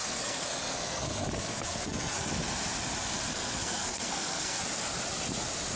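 Muddy floodwater rushing past in a steady wash of noise, with wind buffeting the microphone in gusts between about one and two and a half seconds in.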